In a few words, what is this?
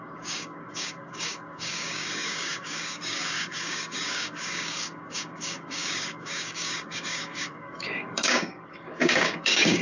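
paintbrush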